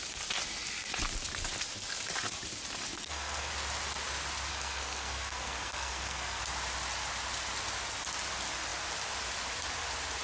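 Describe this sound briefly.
Steady rain falling through the forest, an even hiss.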